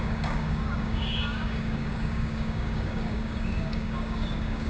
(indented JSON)
{
  "title": "Chiayi - Skateboarding youth",
  "date": "2013-07-26 17:51:00",
  "description": "in the Park, Skateboarding youth, Sony PCM D50 + Soundman OKM II",
  "latitude": "23.48",
  "longitude": "120.45",
  "altitude": "38",
  "timezone": "Asia/Taipei"
}